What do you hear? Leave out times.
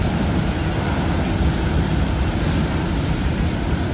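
Freight train of covered hopper cars rolling past, a steady rumble of steel wheels on the rails.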